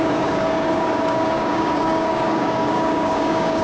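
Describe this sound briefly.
Industrial vacuum loader running steadily while its hoses suck up material: a constant noise with a steady whine made of several tones.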